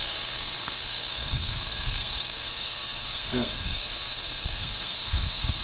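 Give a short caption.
Steady high-pitched insect chirring in a summer field.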